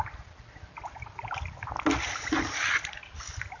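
A sudden water splash about halfway through, fading over about a second, from milkfish striking floating feed at the pond surface.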